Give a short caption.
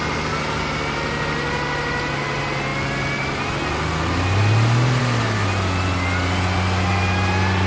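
Nissan Safari's engine running while its front winch hauls the truck forward, with a thin high whine from the winch that slowly shifts in pitch.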